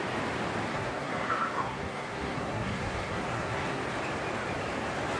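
Heavy rain falling on corrugated tin roofs: a steady, dense hiss.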